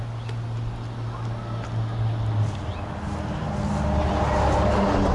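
Road traffic noise: a motor vehicle's low engine drone on a nearby road, dropping to a lower note about halfway through and growing louder toward the end, picked up by the action cam's small built-in microphones.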